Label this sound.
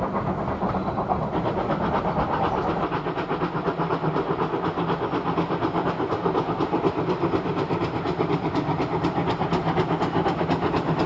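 steam locomotive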